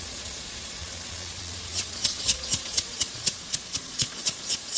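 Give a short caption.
Salt and pepper shakers shaken over a pot of celery and onion sautéing in butter.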